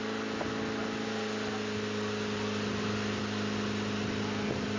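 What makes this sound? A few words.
fireboat engine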